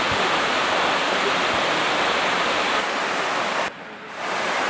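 Steady rushing of a small woodland waterfall and creek cascade pouring over rock. The sound briefly drops away about four seconds in and then comes back.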